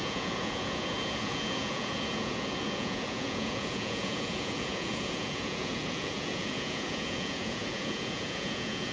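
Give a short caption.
Jet turbine running steadily: dense, even engine noise with a thin high whine held throughout.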